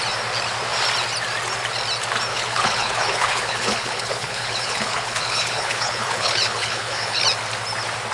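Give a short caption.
Bay water lapping and trickling around pier pilings, with small irregular splashes and a few faint bird calls over a steady low hum.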